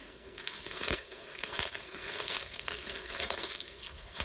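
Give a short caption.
Footsteps crunching through dry fallen leaves and undergrowth.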